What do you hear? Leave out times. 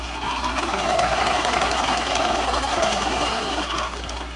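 Electric sewing machine stitching at speed.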